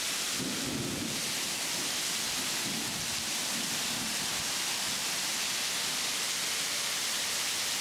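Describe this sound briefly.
Heavy rain pouring down in a wind-driven thunderstorm, a loud steady hiss.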